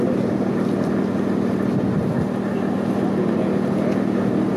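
Boat engine running steadily, a constant low drone with a held tone under water and wind noise.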